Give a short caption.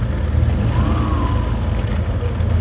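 Steady low vehicle engine rumble.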